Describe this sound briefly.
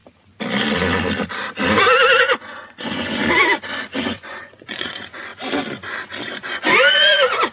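Horses whinnying.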